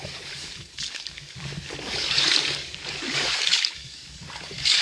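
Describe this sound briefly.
Legs wading through calf-deep flooded marsh water: a swishing slosh with each step, several steps in a row with uneven gaps.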